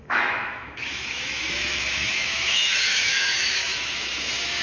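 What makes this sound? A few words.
power tool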